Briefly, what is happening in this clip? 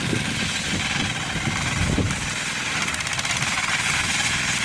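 Walk-behind tractor's engine running steadily while it drives a rotary mower through tall grass, growing gradually louder as the machine comes closer.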